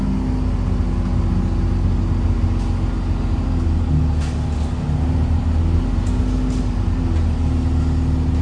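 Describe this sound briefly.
Alexander Dennis Enviro400 Trident double-decker bus running, heard inside the passenger saloon: a steady low engine drone whose note rises and falls several times as it pulls and changes gear, with no 'hoovering' whine.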